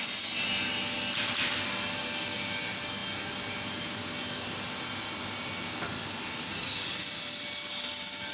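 Steady noise of a 4-axis ATC CNC router's machinery running. A loud, high hissing rush fades after the first half-second and returns about six and a half seconds in, with a few light clicks about a second in.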